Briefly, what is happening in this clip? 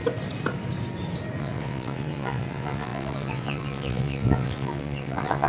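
Chickens clucking faintly, with scattered short clicks and small chirps over a steady low background hum.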